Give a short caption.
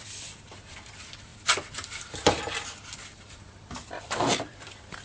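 Objects being handled and set down on a workbench: a few scattered light knocks, clicks and rustles.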